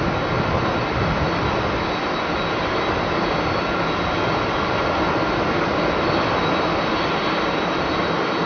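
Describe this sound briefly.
Jet engines of a Japan Airlines Boeing 767 as it lands and rolls out on the runway.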